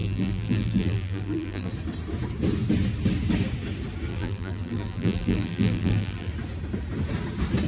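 Covered hopper cars of a freight train rolling past close by. A steady low rumble of steel wheels on the rail, with repeated clacks as the wheels cross rail joints.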